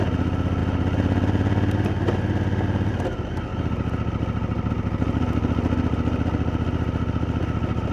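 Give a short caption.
Honda Africa Twin's parallel-twin engine running at low revs as the bike rides a rough gravel track.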